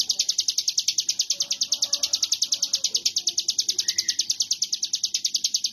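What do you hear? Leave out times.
Ciblek gunung (a prinia) singing a continuous, very fast buzzing trill in the 'konslet' style, like an electric short-circuit.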